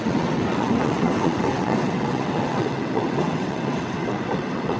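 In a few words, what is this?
freight train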